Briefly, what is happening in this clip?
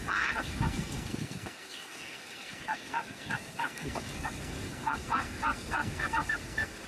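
Mallard hen quacking.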